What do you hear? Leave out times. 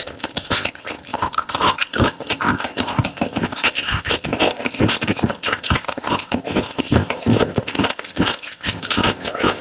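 Close-miked wet chewing of raw shrimp: a dense, continuous run of sticky clicks and squelches.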